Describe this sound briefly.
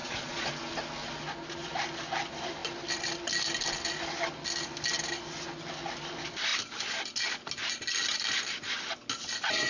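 Kitchen clatter of utensils and dishes being handled and stirred.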